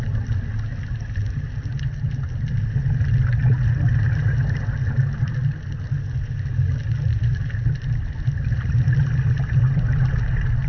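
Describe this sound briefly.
Underwater ambient sound picked up through a camera's waterproof housing.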